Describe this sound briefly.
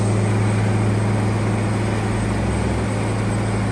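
Heavy diesel machinery running loudly and steadily: a John Deere 544K wheel loader working its bucket in a mulch pile and driving to the feed, over the constant deep drone of a Morbark tub grinder's engine.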